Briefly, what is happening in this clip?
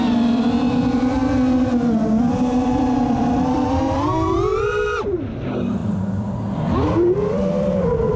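FPV freestyle quadcopter's brushless motors (HypeTrain 2306 2450kv) and propellers whining, the pitch rising and falling with the throttle.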